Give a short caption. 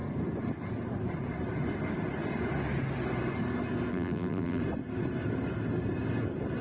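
Moving bus riding over the road, a steady mix of engine, tyre and wind noise.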